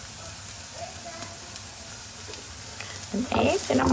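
Bánh chưng (sticky rice cake) frying slowly in oil in a pan to crisp it, a faint steady sizzle. About three and a half seconds in, a spatula starts scraping and pressing against the cake and pan in loud, sharp, irregular strokes.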